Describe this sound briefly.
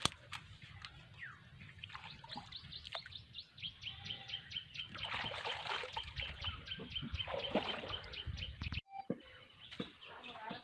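Shallow water splashing as a stick is worked in it at the water's edge, with birds chirping steadily throughout.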